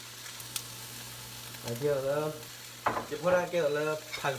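Food sizzling steadily in a hot frying pan, over a low steady hum. A man's voice talks briefly about two seconds in and again from about three seconds in.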